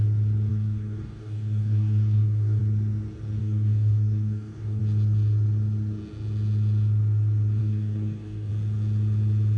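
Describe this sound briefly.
Twin Garrett TPE331 turboprop engines and propellers of a Dornier 228, heard from inside the cabin at takeoff.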